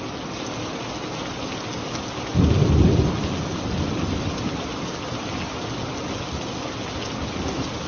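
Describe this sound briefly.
Steady rain.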